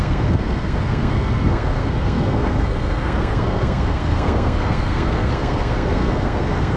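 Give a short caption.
Bajaj Discover motorcycle's single-cylinder four-stroke engine running at low speed, heard from on the bike.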